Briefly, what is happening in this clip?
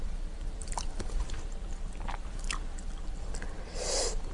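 Long hair rustling and crackling in scattered bursts as it is gathered up by hand and tied back.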